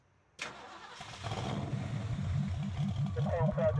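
A car engine starting with a sudden burst about half a second in, then running with an even pulse about four times a second. A brief pitched, voice-like sound comes in near the end.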